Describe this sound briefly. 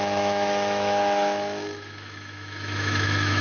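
Milling machine cutting cold rolled steel with a homemade cutter fitted with two APMT carbide inserts: a loud, steady, many-toned whine.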